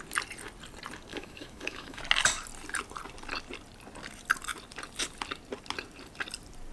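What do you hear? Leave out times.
Close-miked eating of steamed shellfish: wet chewing and squishing, with shells clicking and clacking against each other and the plate.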